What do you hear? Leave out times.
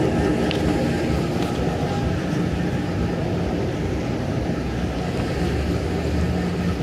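Steady low outdoor rumble.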